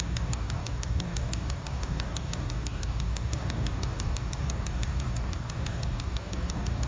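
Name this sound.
shockwave therapy device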